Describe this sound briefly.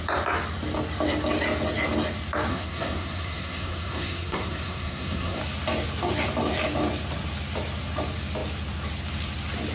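Sliced onions with tomato, ginger and cumin sizzling in oil in a stainless steel kadhai, stirred with a metal ladle that scrapes and clicks against the pan.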